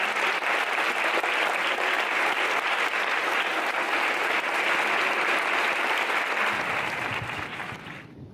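Large conference-hall audience applauding steadily, dying away near the end and cutting off.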